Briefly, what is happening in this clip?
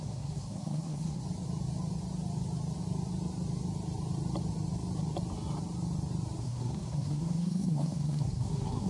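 A vehicle engine running with a low, steady rumble.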